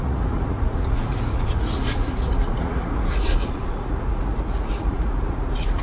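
Handling noise of circuit boards: a few light clicks and scrapes as a Raspberry Pi is pressed onto its header and standoffs on the PiDP-11 front-panel board, over a steady low hum.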